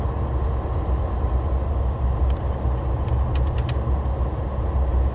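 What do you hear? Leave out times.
Steady low drone of a Volvo 670 semi truck heard from inside the cab while driving: engine and tyre noise on a slushy, sanded highway.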